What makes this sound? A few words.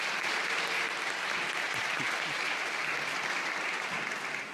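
applause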